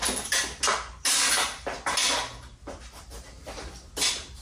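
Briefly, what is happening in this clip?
A wooden 2x4 fold-up stand frame being swung up and stowed against the ceiling: irregular knocks, clunks and scrapes of lumber being handled, with louder knocks now and then.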